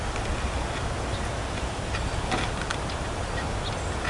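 A few faint clicks and taps as the oil drain plug on a Craftsman LT1000 riding mower's engine is worked loose by hand, a pair about halfway through and another pair near the end, over steady low background noise.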